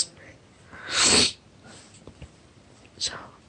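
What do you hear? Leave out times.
A woman's soft whispering and breathing close to the microphone.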